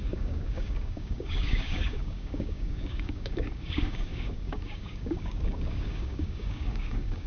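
Small waves lapping and slapping against the hull of an anchored jet ski, with wind rumbling on the microphone and scattered small knocks. There is a short hiss about a second in.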